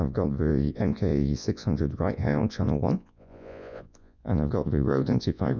Soundscapes > Other
Subject : Trying out my new microphone, the MKE600, along side a Rode NT5 so I can compare the pick-up pattern and such. Date YMD : 2025 June 27 and 28 Location : Albi 81000 Tarn Occitanie France. Hardware : Tascam FR-AV2 Sennheiser MKE-600 with stock windcover Left channel, Rode NT5 with WS8 windcover right channel. Weather : Processing : Trimmed and sliced. Added a 1000hz sinewave at cuts.
nature, field-recording, Tascam, Rode, hardware-testing, expedition, car, hypercardioid, noise